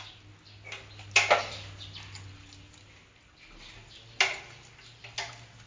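Dog eating rice with chicken bones from a plastic bowl: chewing with sharp, irregular crunches and clicks, the loudest about a second in and again about four seconds in.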